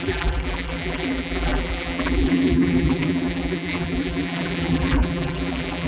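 Heavy rain pouring onto the water and the houseboat, with runoff streaming off the roof edge, a steady dense hiss. A louder low rumble swells about two and a half seconds in.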